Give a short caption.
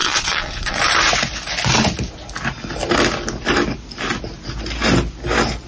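A person biting into and chewing powdery humidifier freezer frost close to the microphone.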